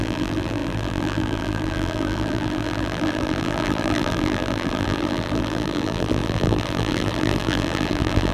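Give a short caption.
A train running past on the railway line.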